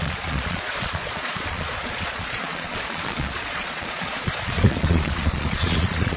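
Small rocky mountain stream rushing over stones, a steady hiss of running water. A low rumble of wind on the microphone joins in about five seconds in.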